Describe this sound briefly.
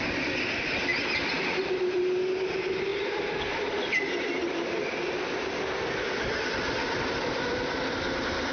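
Racing go-kart running at speed, a steady motor tone over rolling noise.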